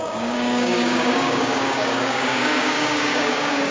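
Motors and propellers of several radio-controlled flying model trucks running together: a steady buzzing whine at several pitches at once.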